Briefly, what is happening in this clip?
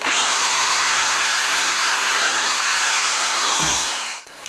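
Corded electric drill boring pilot holes into thick fir planks, running steadily while its motor pitch rises and falls.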